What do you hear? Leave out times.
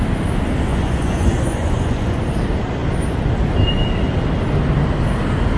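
Steady city street traffic at an intersection: cars and vans driving past with a continuous low rumble.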